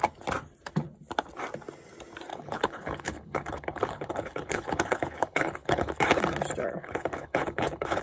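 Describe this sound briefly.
A foil food pouch crinkling while a long-handled spoon clicks and scrapes against it and a cook pot.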